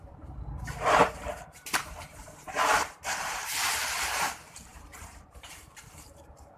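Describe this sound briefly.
Broom sweeping dry leaves across a concrete floor: several scratchy strokes with leaves rustling.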